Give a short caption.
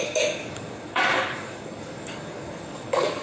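A handful of sharp clinks and knocks as glass and plastic containers are handled and set down on a glass tabletop.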